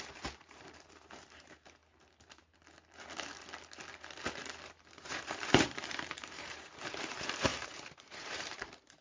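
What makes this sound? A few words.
plastic bag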